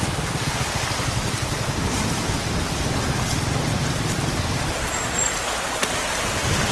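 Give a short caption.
A swimmer diving into a fast-flowing irrigation canal.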